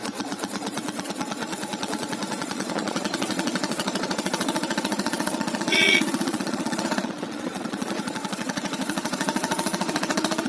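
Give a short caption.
Royal Enfield Bullet Standard 350's single-cylinder engine running on the move through a hollow bend pipe fitted with a whistle and a hollow long-bottle silencer, giving a steady rapid exhaust beat.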